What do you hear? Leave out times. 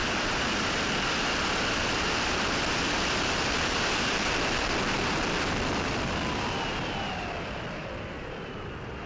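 Sunnysky 1240kv brushless motor and 8x6 propeller of a Mini Talon FPV plane in flight.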